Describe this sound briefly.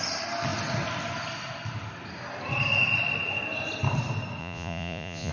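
A volleyball thudding on a hard indoor court floor a few times, with players' voices in a large hall.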